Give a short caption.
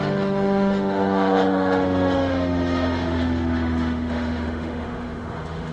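Single-engine propeller aerobatic plane flying overhead, its engine and propeller note shifting in pitch as it manoeuvres.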